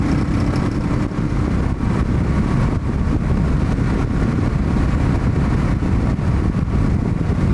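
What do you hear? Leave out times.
Kawasaki KLR650's single-cylinder four-stroke engine running steadily at cruising speed, mixed with wind rushing over the helmet-mounted microphone.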